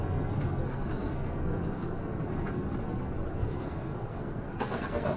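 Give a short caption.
City bus engine and drivetrain running steadily as it drives along, heard from inside the front of the cabin.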